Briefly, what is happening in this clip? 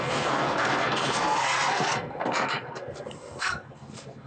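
Pasta sizzling in a hot aluminium sauté pan over a gas burner.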